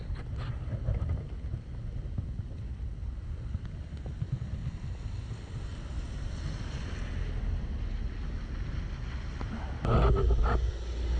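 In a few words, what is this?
wind noise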